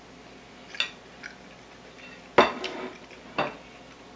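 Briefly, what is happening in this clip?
A metal fork and dishes clinking and knocking a few times, mostly light.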